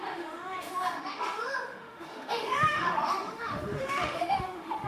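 A group of children's voices chattering and calling out over one another, with some low bumps in the second half.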